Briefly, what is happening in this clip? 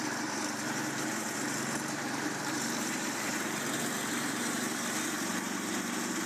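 Garden tractor engines running steadily at working speed close by. The nearest is the 1969 Cub Cadet 126 carrying the camera, with the Onan engine of a restored 1979 Sears GT 19.9 plowing snow just ahead.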